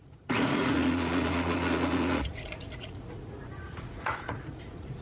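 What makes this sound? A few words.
blender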